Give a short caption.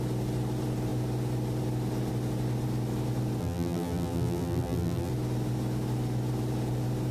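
Loud, steady drone of an airliner's engines heard inside the passenger cabin on approach: a deep constant hum with several steady tones above it and airflow hiss, unchanging throughout.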